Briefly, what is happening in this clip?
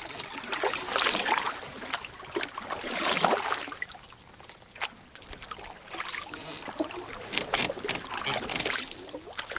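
Canoe paddle strokes: repeated swishes and splashes of the blade through the water.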